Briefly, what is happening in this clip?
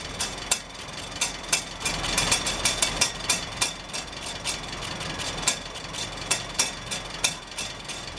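Farmall Super H four-cylinder engine idling steadily. Exhaust puffs out of the upright chrome stack, and the hinged rain-cap flapper on top lifts with the pulses and taps back onto the pipe in a rapid, even clatter.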